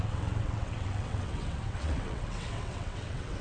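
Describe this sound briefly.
Steady low rumble of motor traffic and a motorbike engine on a street.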